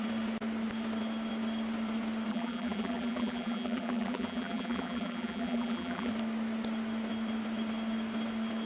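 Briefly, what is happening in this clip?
MIG welding arc laying a bead on steel.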